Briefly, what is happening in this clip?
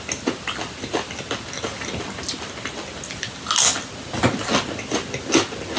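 A person chewing a mouthful of food close to the microphone: a string of faint, wet mouth clicks.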